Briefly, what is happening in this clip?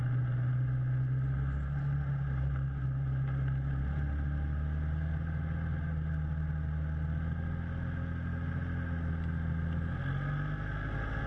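ATV engine running steadily under load as it tows a sled over snow.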